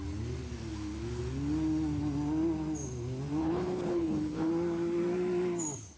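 Can-Am Maverick X3's turbocharged three-cylinder engine revving up and down as the side-by-side ploughs through a river, with water spraying from its wheels; the engine sound falls away near the end.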